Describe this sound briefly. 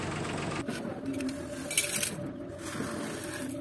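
Toy tractor's small motor and gears whirring steadily as it pulls the trailer.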